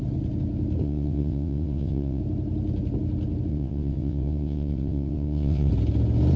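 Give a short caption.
1968 Dodge D300 tow truck's engine running steadily.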